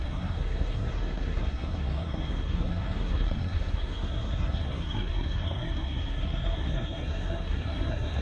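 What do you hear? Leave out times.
Helicopter in flight heard from inside the cabin: loud, steady rotor and engine noise with a deep rumble and a high steady whine.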